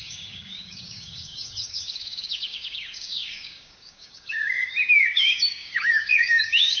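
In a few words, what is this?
songbird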